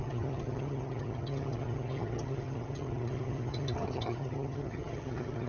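Silicone spatula scraping out a glass bowl of glycerin: faint scattered ticks and taps, a few together about four seconds in, over a steady low hum.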